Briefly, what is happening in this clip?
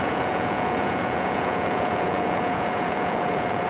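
Motor and propeller of a radio-controlled model airplane running at steady throttle, heard up close on board: a steady whine over a rushing hiss.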